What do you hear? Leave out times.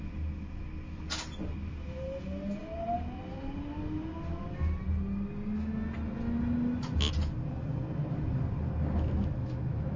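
Siemens Combino tram running, with a steady rumble.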